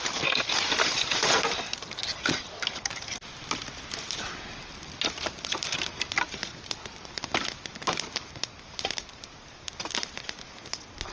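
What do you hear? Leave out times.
Dry sticks and cassava roots being handled and stacked over a small wood fire, with dry crackling and sharp snaps throughout.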